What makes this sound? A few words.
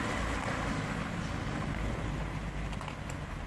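car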